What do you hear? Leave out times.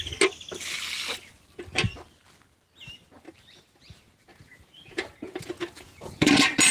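Chickens clucking now and then, with a few loud knocks and rustling noises in between.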